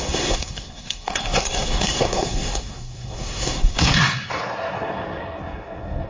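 Dry grass and brush crackling and rustling, then a single shotgun shot just after three and a half seconds in, echoing away over about two seconds.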